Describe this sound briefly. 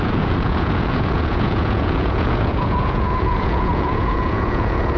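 Sodi racing kart's engine running at race speed.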